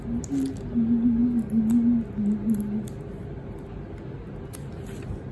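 A person humming a few notes of a tune for a couple of seconds, over small wet clicks and squishes of raw shrimp shells being pulled off by hand.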